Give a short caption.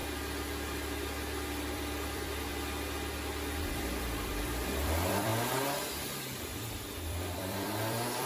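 Turbocharged Subaru WRX STI flat-four with a Garrett 3584 turbo, running on a chassis dyno.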